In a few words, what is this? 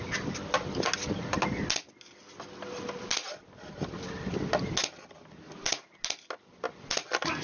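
nail gun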